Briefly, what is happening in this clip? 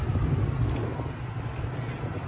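Emergency vehicle sirens wailing, more than one at once, each slowly rising and falling in pitch.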